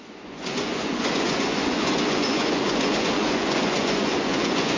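Subway train running on the rails: a steady rumble with the rapid clatter of wheels over rail joints, swelling up over the first second.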